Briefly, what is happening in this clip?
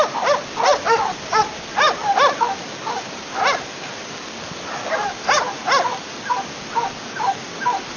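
Dogs barking and yipping in many short, high calls.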